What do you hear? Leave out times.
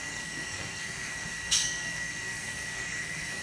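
Steady workshop background noise, an even rush with a thin, steady high whine, while the new steering-column locking pin is worked into place.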